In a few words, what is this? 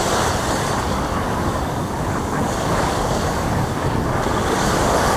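ocean waves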